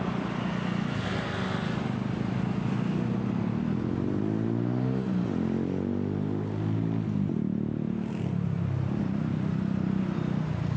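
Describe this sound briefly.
Road traffic: motor vehicle engines running close by.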